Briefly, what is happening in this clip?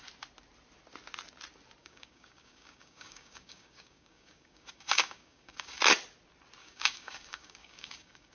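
Rustling and rubbing of leather-and-mesh riding gloves being handled. A few short, louder rasps come from the hook-and-loop wrist straps being worked.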